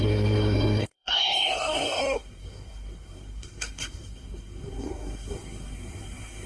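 A steady hiss and hum that cuts off after about a second, then one high kitten meow lasting about a second that rises a little and falls away. After the meow, faint purring from kittens curled up asleep against their mother cat.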